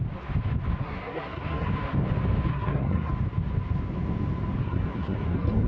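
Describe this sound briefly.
Canadian CP-140 Aurora's four turboprop engines running as the aircraft rolls along the runway.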